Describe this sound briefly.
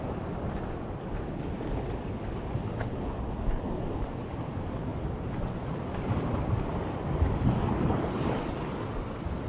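Sea surf washing and breaking against shore rocks, with wind buffeting the microphone.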